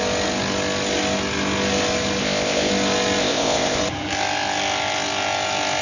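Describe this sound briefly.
Takyo TK1500 electric banana-trunk chopper running: its 2.2 kW single-phase motor hums steadily while the blades shred a banana stem being pushed in by hand.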